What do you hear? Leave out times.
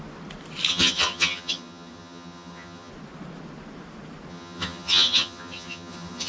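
Small utility knife blade cutting into a hard bar of soap, crisp crackling crunches as curls and chunks split off.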